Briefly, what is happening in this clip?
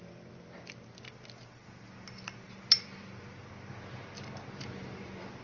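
Ceramic spoon scraping in a small ceramic bowl and clinking against it while chopped green onions are scooped into the soup.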